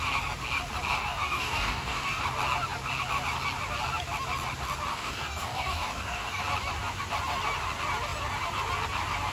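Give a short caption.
A flock of flamingos honking, with many goose-like calls overlapping into a continuous chatter.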